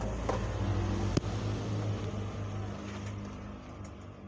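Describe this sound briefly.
A motor vehicle passing close by on the street.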